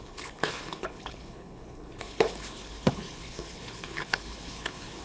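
Scattered light clicks and taps of small plastic contact-lens cases being handled on a counter, about six in all, over a low steady room hum.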